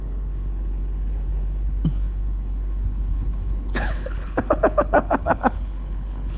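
Handheld electric massager motor running with a steady low hum. About three and a half seconds in, a burst of rapid laughter, about six short pulses a second, lasting around two seconds.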